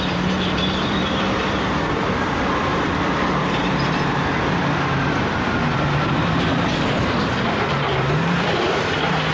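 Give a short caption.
Heavy diesel engines of a Caterpillar 385C excavator and a Cat 773E dump truck running, the excavator's engine note rising and falling as it swings and digs.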